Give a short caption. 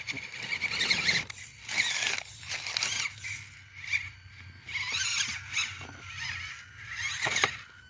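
Axial SCX24 1/24-scale RC rock crawler with an Injora 66T brushed motor crawling over logs: a thin, steady, high motor whine, broken again and again by scraping and crunching as the tyres and chassis grind on bark and dry leaves.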